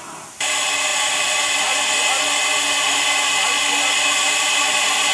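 Narrow-gauge steam tank locomotive 99 773 letting off steam: a loud, steady hiss starts suddenly about half a second in, as steam jets out low at the front of the engine.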